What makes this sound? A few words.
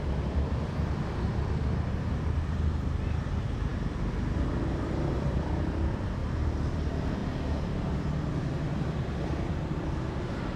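motorcycle traffic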